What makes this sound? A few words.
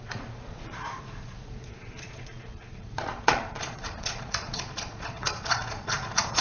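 screwdriver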